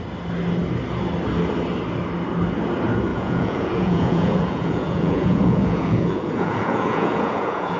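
Tokyo Metro Ginza Line 1000 series subway train departing an underground station, running past the platform as it accelerates, with a steady low hum under the wheel and motor noise. About six and a half seconds in, the low rumble falls away as the last car clears the platform.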